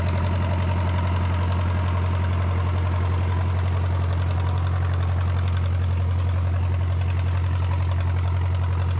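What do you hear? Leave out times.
John Deere New Generation tractor engine running steadily while pulling a corn planter through the field.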